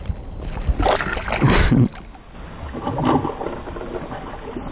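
Small hooked bass thrashing at the water's surface: two sharp splashes about a half and one and a half seconds in, then softer sloshing.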